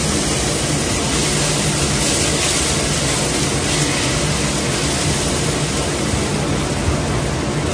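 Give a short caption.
Onion frying in hot olive oil in a pan, a steady sizzling hiss over a steady low hum.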